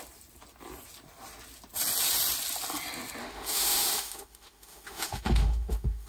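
Rustling and crinkling as shopping purchases and their packaging are handled, in a few stretches, with one dull, heavy thump about five seconds in.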